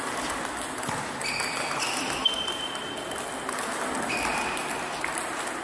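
Table tennis ball clicking off bats and table during a rally in a reverberant sports hall, with one sharp hit about two and a half seconds in. Several drawn-out high squeaks of shoes on the hall floor.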